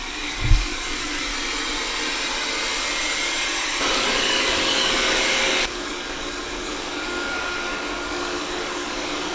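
Robot vacuum cleaner running: its suction fan whirs up with a rising whine at the start, then runs steadily as it drives across a tile floor. A single thump comes about half a second in, and the sound changes abruptly about five and a half seconds in.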